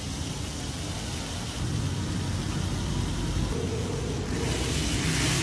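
Steady street traffic rumble and hiss, with a louder hissing rush about four and a half seconds in.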